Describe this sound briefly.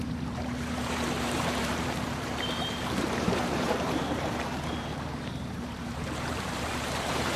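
A tour boat's motor humming steadily as the hull moves through the water, with water rushing and splashing alongside.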